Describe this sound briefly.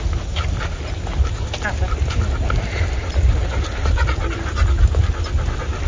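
A dog panting steadily as it walks on a leash, over a low rumble on the microphone.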